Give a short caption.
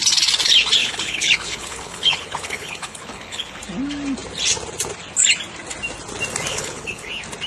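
Budgerigars and cockatiels chirping and warbling, with wings flapping as the birds flutter on and off the feeding cup.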